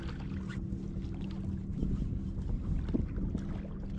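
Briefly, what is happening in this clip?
Inflatable dinghy being rowed across open water, with wind buffeting the microphone, a steady low hum, and a few light knocks.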